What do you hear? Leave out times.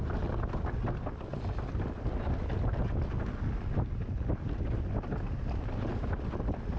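Wind rushing over the microphone while riding an electric mountain bike down a trail, with constant rattling and knocks from the bike over the rough ground.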